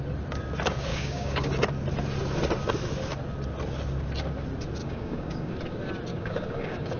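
A cardboard box knocks and scrapes as it is loaded into a car's open hatchback, in several short separate knocks. Under them runs a low, steady motor rumble, whose low part drops away about halfway through.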